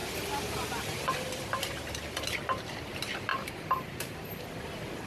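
Several sharp knocks with a short ring, irregularly spaced between about one and four seconds in, from utensils striking a clay som tam mortar as ingredients are added and mixed. Steady street background noise runs underneath.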